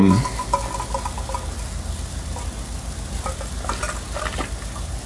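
A man's brief, loud, voiced sound lasting about half a second just after the start, right after a sip of gin and tonic. After it come only faint scattered clicks and small smacking sounds of him tasting the drink.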